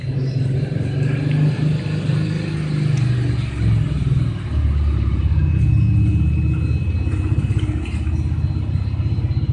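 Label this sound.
engine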